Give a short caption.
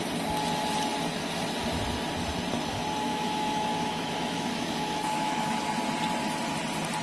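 Homemade bottle vacuum cleaner driven by a DC brushless computer cooling fan.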